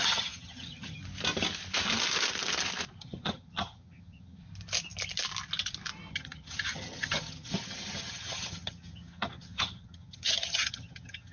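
A plastic breadcrumb packet crinkling as it is handled and torn open, in several bursts, with a few sharp clicks in between.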